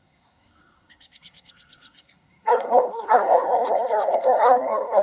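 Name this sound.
dog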